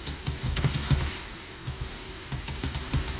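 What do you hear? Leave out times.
Computer keyboard typing: clusters of keystrokes in two main bursts with a short pause between.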